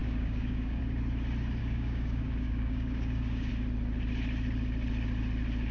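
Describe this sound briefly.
Caterpillar D11 bulldozer's diesel engine running steadily as the dozer pushes dirt, a deep, even drone.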